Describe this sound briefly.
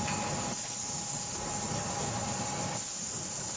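Automatic servo-driven screen printing machine running.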